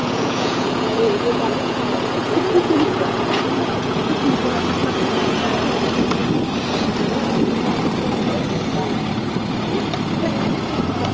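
Rover Mini 1300's 1275 cc A-series four-cylinder engine idling and running at low speed, with voices in the background.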